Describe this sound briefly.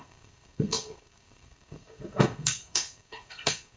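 Small plastic Lego pieces being handled and set on a wooden table: faint scattered clicks and taps.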